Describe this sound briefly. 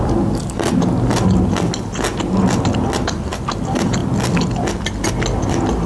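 Close-up chewing and mouth sounds of a person eating stuffed bell peppers.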